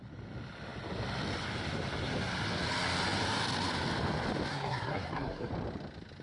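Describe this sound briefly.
Lifted off-road SUV on oversized mud tyres, its engine running under load as it crawls over a dirt mound, with heavy wind buffeting the microphone.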